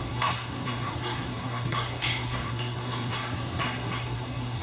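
Light, irregular metallic clicks and ticks, about ten of them, as a brass hose fitting is threaded onto a test cock of a double check valve assembly, over a steady low hum.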